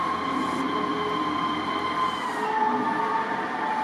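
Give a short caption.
Diesel multiple unit trains running through a station.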